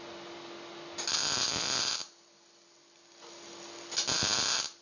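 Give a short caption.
MIG welder laying short stitch welds along a crack in a fuel tank.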